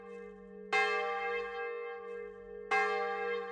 Rue Jean Jaurès, Haspres, France - Haspres - Département du Nord église St Hugues et St Achere - volée cloche Aîgüe.
Haspres - Département du Nord
église St Hugues et St Achere
volée cloche Aîgüe.
Hauts-de-France, France métropolitaine, France, 19 April 2021, ~11:00